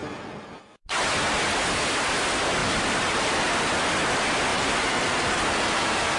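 A heavily distorted sound fades away over about a second and cuts to a moment of silence. Then a steady, loud hiss of static noise sets in.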